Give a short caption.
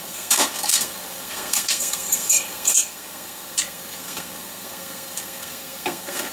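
Sharp metal clicks and clinks as a bicycle's front gear cable and grip shifter are worked loose and pulled out.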